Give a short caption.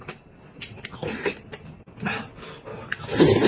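A man eating hot and sour sweet-potato noodles with chopsticks: chewing and chopsticks clicking against the bowl.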